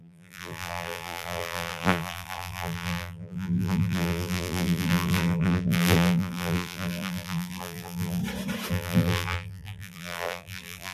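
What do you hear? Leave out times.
Utility knife blade sawing through a styrofoam sheet: a continuous scraping, squeaky rubbing of blade against polystyrene.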